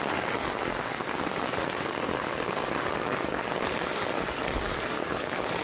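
Steady rain falling on leafy garden plants, a dense mass of small drop impacts.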